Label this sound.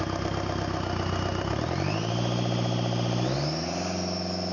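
diesel engine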